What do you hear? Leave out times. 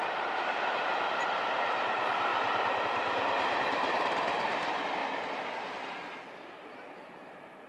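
Steam-hauled passenger train passing at speed, with LMS Royal Scot class three-cylinder 4-6-0 No. 46100 at the head.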